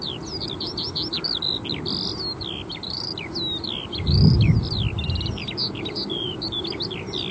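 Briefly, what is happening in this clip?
Skylark singing: an unbroken, rapid stream of high, varied warbling chirps. A few low rumbles sound under it.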